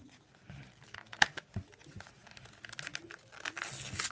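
Plastic blister pack of trading cards crinkling and crackling as fingers pick and peel at its corner, with a few sharp plastic clicks, the loudest about a second in.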